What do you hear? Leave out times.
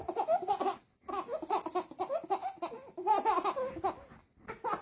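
A baby squealing.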